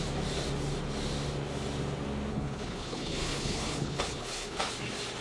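A whiteboard duster rubbing back and forth over a whiteboard, wiping off marker writing.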